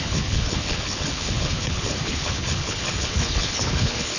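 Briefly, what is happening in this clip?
High-pitched insect chirping in a fast, even pulse, with a couple of faint clicks.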